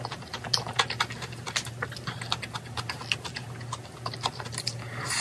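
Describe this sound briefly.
Close-up sounds of eating jjajangmyeon (noodles in black bean sauce) and fried food.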